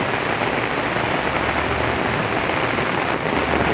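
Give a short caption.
Heavy downpour: a steady, dense hiss of rain falling hard.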